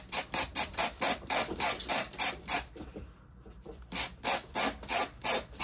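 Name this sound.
pen on paper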